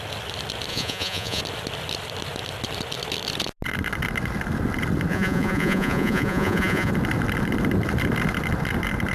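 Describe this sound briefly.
Riding noise picked up by a handlebar-mounted camera on a moving bicycle: steady wind and tyre-on-pavement noise with frequent sharp knocks and rattles from the bike and mount over bumps.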